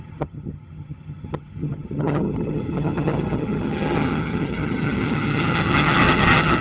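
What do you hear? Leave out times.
Boeing 777-300ER's GE90 turbofan engines at high thrust as the jet rolls past on its take-off run.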